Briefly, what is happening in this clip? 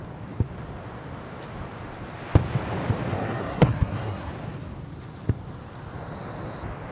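Aerial firework shells bursting.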